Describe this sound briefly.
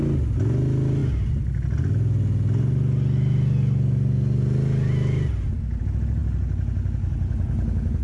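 Quad bike (ATV) engine running under throttle, revving up and down.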